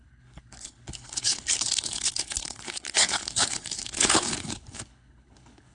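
Foil wrapper of a 2024 Bowman Baseball card pack being torn open and crinkled by hand, a dense crackling that starts about a second in and stops about five seconds in.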